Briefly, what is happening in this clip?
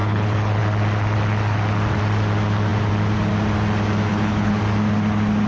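Multirotor drone's motors and propellers buzzing steadily as it flies.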